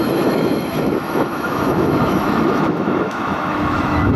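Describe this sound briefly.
Vintage 1500 V DC electric train running on the rails, a rumbling ride that grows louder.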